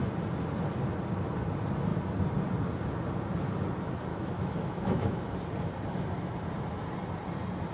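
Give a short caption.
Steady road and engine noise of a car driving at speed, heard from inside the cabin.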